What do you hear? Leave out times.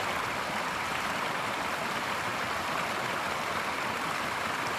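Small cascade of water pouring from a stone bank into a shallow, clear stream: steady splashing and rushing water, unchanging throughout.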